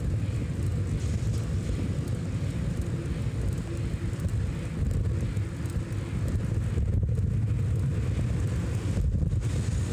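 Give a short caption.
Steady low rumble of road traffic and wind on a camera riding through city traffic.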